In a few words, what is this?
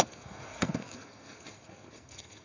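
metal clinks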